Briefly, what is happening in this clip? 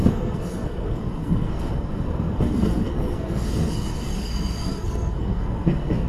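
Cabin sound inside a KiHa E120 diesel railcar under way: steady engine and wheel-on-rail running noise.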